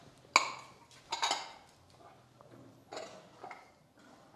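Dishes being washed by hand: a handful of separate clinks and knocks as bowls and plates are handled and set down.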